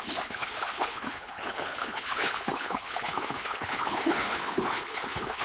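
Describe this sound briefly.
Two large dogs wading through shallow creek water, making irregular sloshing and splashing.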